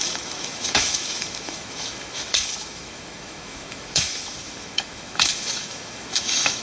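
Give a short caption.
Pick blade chopping into soil and wild tamarind tree roots.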